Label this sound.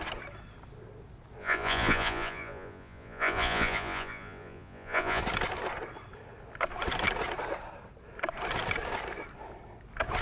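outboard pull start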